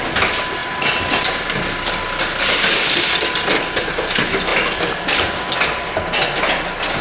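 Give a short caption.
Automatic insulin syringe assembly machine running: a constant clatter of small mechanical clicks and knocks.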